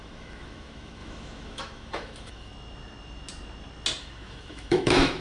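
Plastic clothes pegs clicking and clacking as laundry is pegged onto a drying rack: a few sharp clicks, then a louder double knock with a low thump near the end.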